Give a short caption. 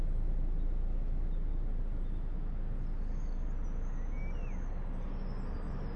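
City ambience: a steady wash of distant traffic noise with a few bird chirps, slowly fading down.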